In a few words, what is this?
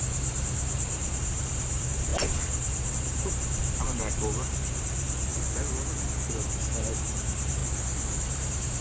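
golf shot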